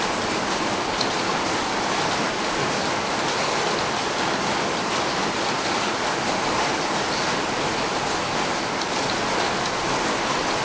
Ln., Sec., Zhongyang N. Rd., Beitou Dist - Rainy Day
Beitou District, Taipei City, Taiwan, 2 December 2012